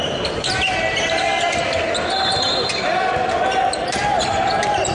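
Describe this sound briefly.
Basketballs bouncing on a hardwood gym floor amid the indistinct shouts and chatter of players and onlookers, echoing in a large gym.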